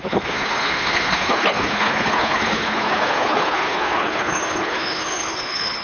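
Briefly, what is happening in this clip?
A Heil DuraPack 5000 rear-loader recycling truck's engine runs nearby, its pitch falling as the truck slows to a stop.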